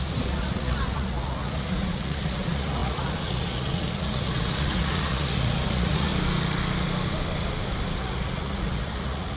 Xinyi Rd., Shengang Township - Traditional market
Walking in the market, Traffic sound, Vendors, motorcycle